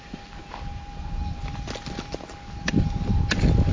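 Digging pick striking and scraping gravelly dirt, with sharp clicks of the blade on stones and heavier strikes near the end. A faint steady tone, the metal detector's audio through its speaker, runs underneath.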